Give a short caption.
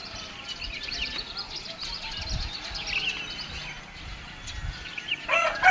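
Roosters crowing.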